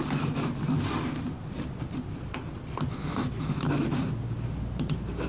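Scattered light clicks and taps of a laptop keyboard and trackpad, a few keystrokes at a time with short pauses between.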